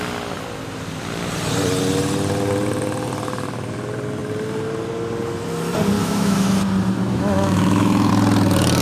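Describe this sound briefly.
Sport motorcycle engines passing one after another, each revving up in pitch as it accelerates through the gears.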